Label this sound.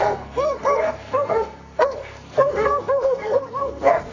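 dogs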